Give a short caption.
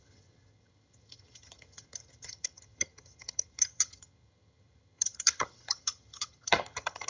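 Long acrylic nails tapping and clicking on a glass dropper bottle and its dropper cap, ASMR-style.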